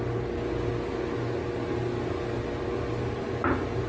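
Steady appliance hum with fan-like noise from the kitchen, with one short sharp clink about three and a half seconds in.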